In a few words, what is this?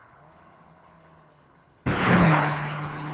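car engine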